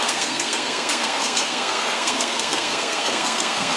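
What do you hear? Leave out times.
Ride-on miniature railway train rolling along its track: a steady clatter of small steel wheels on the rails, with many quick clicks over the rail joints.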